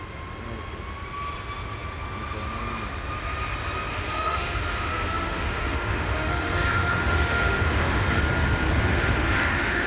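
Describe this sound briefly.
Airbus A330 MRTT's twin Rolls-Royce Trent 772B turbofans at takeoff thrust on the takeoff roll.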